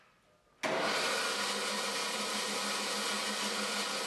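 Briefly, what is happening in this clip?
Bandsaw cutting through a block of aluminium.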